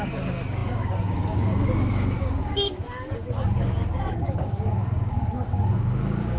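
People talking at a market stall over a steady low rumble, with a sharp click about two and a half seconds in.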